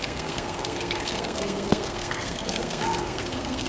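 Ground-level fountain jet spraying up and splashing back onto wet stone paving: a steady hiss of falling water, with one sharp click a little under two seconds in.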